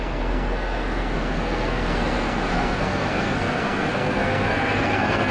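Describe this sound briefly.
City street traffic.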